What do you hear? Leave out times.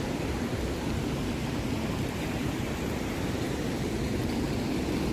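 Steady rushing of water in a gorge stream.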